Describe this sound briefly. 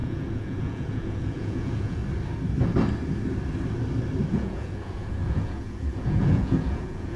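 Passenger train running along the track, heard from the back door of a carriage.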